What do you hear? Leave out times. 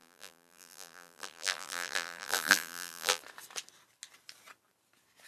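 A paper-backed plastic blister pack being torn and peeled open by hand.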